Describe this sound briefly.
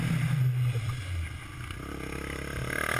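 Small Suzuki motorcycle's engine revving up and easing off over and over as it is ridden round a cone course, its pitch climbing with each burst of throttle and dropping back, with two brief lulls where it slows down.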